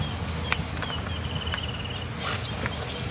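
Small birds chirping, with a short trill in the middle, over a low steady background. A few light clicks and crinkles come from a plastic zip bag being handled and sealed.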